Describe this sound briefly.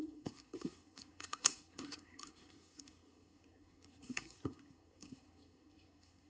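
A small dog biting and pushing an empty plastic soda bottle on carpet: the plastic crackles and clicks in irregular spells.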